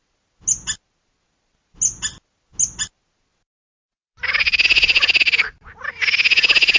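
Squirrel calling: three short double chirps about a second apart, then two long, rapid chattering trills, each more than a second long, with a short break between them.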